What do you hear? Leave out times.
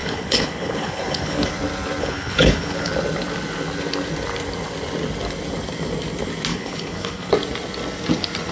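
Kit-built DJH WD model locomotive in EM gauge running on its first test run: a faint motor hum with irregular light clicks from its wheels on the track and pointwork, a few of them sharper.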